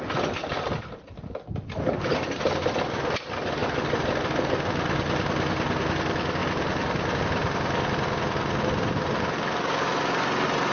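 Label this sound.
lawnmower engine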